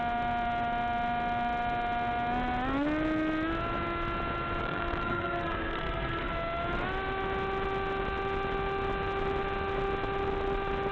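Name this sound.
model airplane motor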